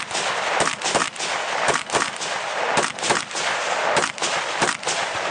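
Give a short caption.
Gunfire from a shouldered long gun.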